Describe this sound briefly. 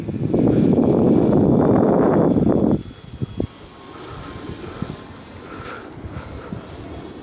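Electric motor and propeller of a Dynam Beaver RC model plane whining as it passes low for a touch-and-go.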